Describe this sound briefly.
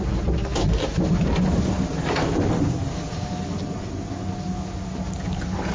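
Footsteps and knocks as someone walks through a passenger train's gangway into the coach.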